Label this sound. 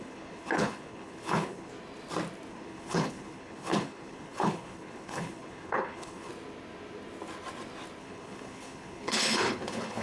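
knife chopping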